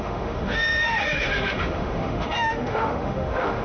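An animal call: a high, wavering cry about a second in that falls in pitch, and a shorter second cry about two and a half seconds in, over a steady rushing noise.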